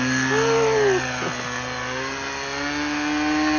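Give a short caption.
Engine of a radio-controlled model airplane running at full throttle through the takeoff roll and climb-out.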